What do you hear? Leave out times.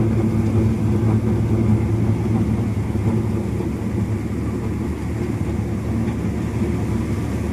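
Tractor-powered mung bean thresher running steadily under load as dried plants are fed in: a constant engine drone mixed with the churn of the threshing drum.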